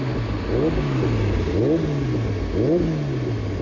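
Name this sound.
motorcycle engine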